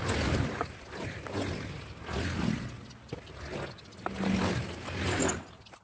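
Gusty wind buffeting the microphone in uneven swells, with a few sharp knocks from stones being handled in the masonry work.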